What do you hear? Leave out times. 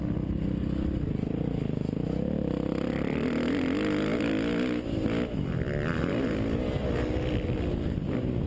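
Dirt bike engine revving up and down as the rider works the throttle and gears around a motocross track, its pitch rising and falling over and over, with a few sudden drops.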